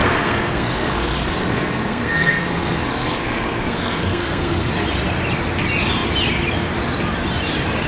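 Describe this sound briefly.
Steady outdoor background noise with a few faint, short, high chirps of small birds scattered through it.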